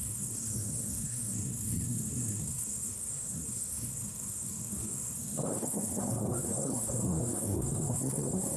Summer storm arriving bringing some cooler weather